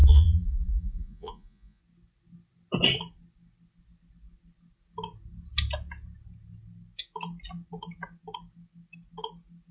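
Computer mouse clicking, about a dozen single clicks at irregular intervals, most in the second half, over a faint steady low hum. One louder short noise comes about three seconds in.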